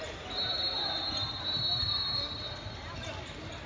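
Indoor basketball gym during a game: a ball bouncing on the hardwood floor in a large echoing hall. A high, steady whistle-like tone sounds from about half a second in for roughly two seconds.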